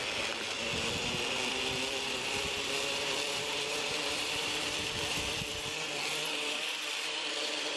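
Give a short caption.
Zipline trolley pulleys running along the steel cable.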